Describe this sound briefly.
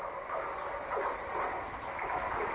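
Container freight train passing close by, its wagon wheels running over the rails in a steady rumble.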